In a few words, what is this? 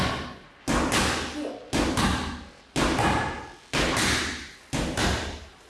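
punching bag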